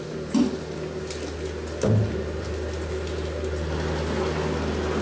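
Stainless-steel pail scooping thick sake mash (moromi) from a steel tank: two clanks about a second and a half apart with wet scooping sounds, over a steady low hum.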